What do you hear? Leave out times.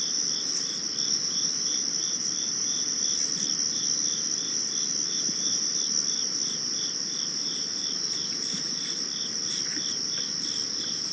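Night chorus of crickets and other insects.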